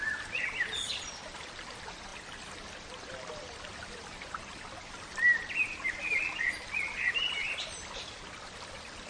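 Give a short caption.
Running water trickling steadily.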